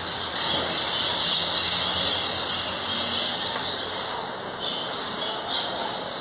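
Steady high-pitched insect chorus in the trees, holding several steady high tones throughout, with a few short sharper sounds around five to six seconds in.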